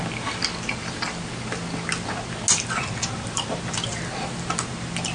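Close-miked mouth sounds of a person eating a chicken wing: scattered small wet clicks and smacks of chewing and gnawing meat off the bone, with one sharp louder click about two and a half seconds in.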